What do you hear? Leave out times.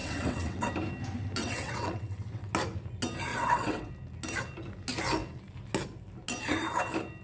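A spatula stirring and scraping semolina upma around a kadhai: a quick, uneven run of scraping strokes against the pan with a few metallic clinks, as the semolina, just added to boiling water, thickens.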